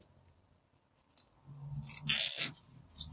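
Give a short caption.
Plastic cable tie being zipped tight around a rubber CV boot.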